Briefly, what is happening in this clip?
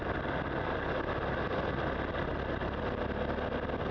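Motorcycle engine running at a steady road speed, mixed with wind and road noise.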